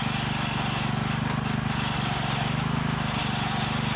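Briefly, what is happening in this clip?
Small gas engine of an Earthquake garden cultivator being pull-started: a few sharp recoil-cord pulls.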